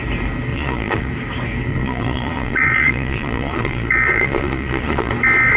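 Emergency Alert System end-of-message data bursts played through a clock radio's speaker: three short, shrill warbling bursts of data tones, about a second apart, marking the end of the severe thunderstorm warning broadcast, over a steady low hum of the AM reception.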